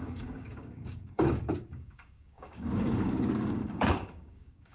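Wooden sliding lattice doors rumbling along their track as they are pushed open. Each slide ends in a sharp knock as the door hits its stop, about one and a half seconds in and again about four seconds in.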